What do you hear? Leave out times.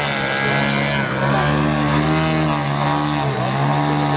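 Engine and propeller of a 50%-scale Yak 54 RC aerobatic plane running as it hovers nose-up, its pitch wavering up and down with the throttle.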